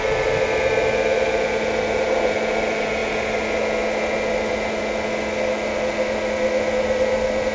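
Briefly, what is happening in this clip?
Radio-controlled scale MD 369 model helicopter flying at a distance.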